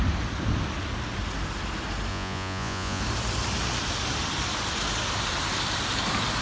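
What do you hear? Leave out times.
Steady hiss of rain falling on a city street, with a low hum of distant traffic underneath.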